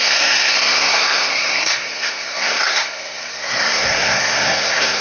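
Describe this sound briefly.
Electric chop saw running and cutting a gold-coloured aluminium window profile, a loud, steady high-pitched whine and screech of the blade in the metal.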